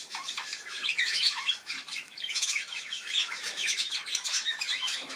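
Small aviary birds chattering and chirping, many quick overlapping calls at once.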